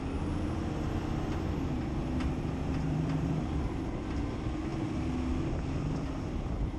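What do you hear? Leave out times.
Side-loader garbage truck's engine running steadily.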